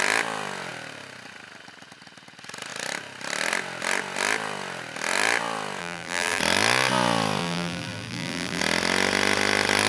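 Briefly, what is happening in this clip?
Honda Monkey mini bike's single-cylinder four-stroke engine with an NHRC aftermarket exhaust, idling and being revved again and again. Each rev rises and falls in pitch, mostly in short blips.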